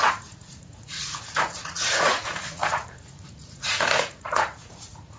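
Paper pages of a hardcover picture book rustling as it is opened and leafed to the first page: several short rustles over a few seconds.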